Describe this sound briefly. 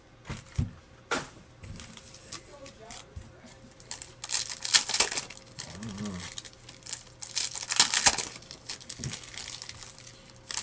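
A trading-card hobby box being opened and its foil packs handled on a table: cardboard and wrapper knocks and clicks.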